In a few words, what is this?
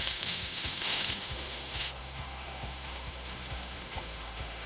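frying food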